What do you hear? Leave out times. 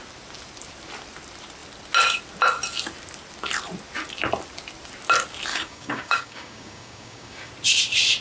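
Spoon stirring and knocking against a glass mixing bowl while flour and water are mixed into dough.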